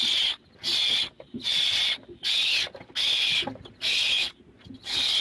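Barn owl nestlings giving their rasping, hissing begging screeches: about eight loud half-second hisses, repeated in a steady rhythm roughly every three-quarters of a second.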